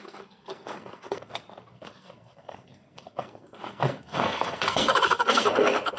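Handling of a cardboard box: light taps, scrapes and clicks, then, about four seconds in, a loud burst of scraping and rustling packaging as the ring light is pulled out of the box, ending in a quick run of sharp clicks.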